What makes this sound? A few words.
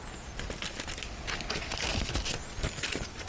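rustling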